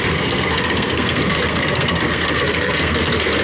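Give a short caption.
Guru Nanak 985 combine harvester running steadily while cutting wheat, its engine and threshing machinery growing gradually louder as it comes close.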